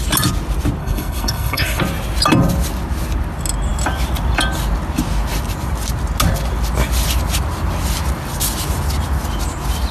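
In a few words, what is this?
brake caliper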